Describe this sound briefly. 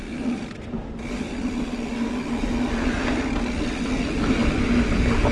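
Mountain bike rolling along a dirt trail: a steady rolling rumble and rattle of the bike, with noise on the camera microphone.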